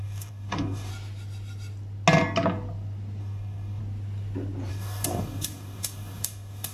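A frying pan holding a layer of sugar is shaken and slid on a gas stove's metal grate, scraping and knocking, loudest a little over one and a half seconds in. Then come five sharp clicks, about two a second.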